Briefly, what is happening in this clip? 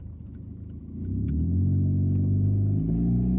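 Car engine heard from inside the cabin while driving.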